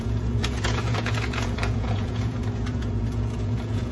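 Crinkling and rustling of a plastic cheese package being handled: a quick run of crisp crackles lasting about a second, over a steady low hum.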